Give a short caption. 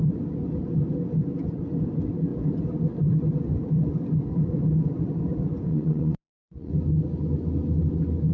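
Steady rumble of a jet airliner's engines and airflow heard inside the passenger cabin.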